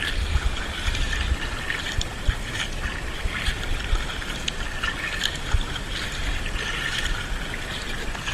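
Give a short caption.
Kayak paddle strokes: the blades dipping into calm water in a repeated rhythm, with splashing and dripping and a low rumble underneath.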